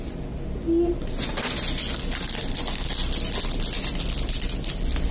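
Small plastic bags of diamond painting drills crinkling and rustling as they are handled, a run of light crackles that starts about half a second in.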